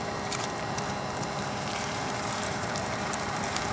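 Gasifier gas burner running steadily under a skillet, with scattered small crackles of an omelet frying in the pan.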